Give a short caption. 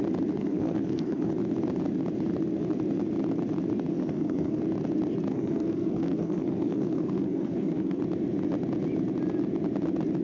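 Boeing 737-800's CFM56-7B turbofan engines at takeoff thrust, heard inside the cabin as a steady, even engine noise through the takeoff run and initial climb.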